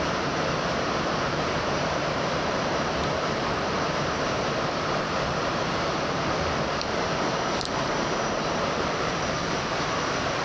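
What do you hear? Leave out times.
Inside the cabin of an R68 subway car running along the track: steady running noise of the wheels and car, with a thin high steady whine.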